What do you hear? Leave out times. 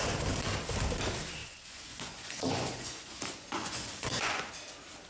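Pet parrots scuffling among toys and perches.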